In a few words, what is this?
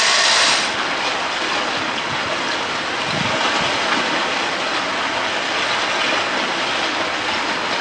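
hiss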